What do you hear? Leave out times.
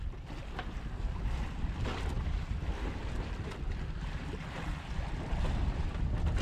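Wind rumbling on the microphone over the wash and splash of sea waves around a small boat.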